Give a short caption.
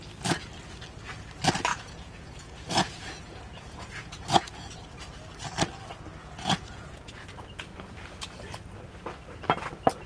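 Cleaver slicing through soft soaked ingredients and knocking on a round wooden chopping board.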